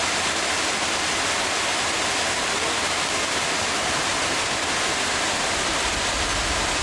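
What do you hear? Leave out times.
Steady, even rush of falling water from a waterfall cascading into a pool.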